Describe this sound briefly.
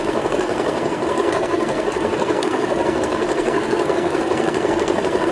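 Brother XL-4010 domestic sewing machine running at a steady speed, stitching a half-moon decorative pattern through fabric. It is the test run of the repaired machine, whose broken bobbin winder jammed it, and it now runs normally.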